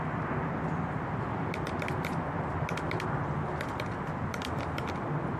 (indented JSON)
{
  "title": "Mountain blvd. Oakland - chickadee - Mountain blvd. Oakland",
  "date": "2010-03-18 03:03:00",
  "description": "Chickadee working on her nest made out of an old kalabash and hang in the oak tree.. At the end you can hear her voice/call",
  "latitude": "37.79",
  "longitude": "-122.18",
  "altitude": "92",
  "timezone": "US/Pacific"
}